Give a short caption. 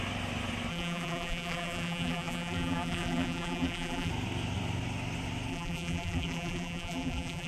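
A small motor engine running steadily, with a steady hiss above it.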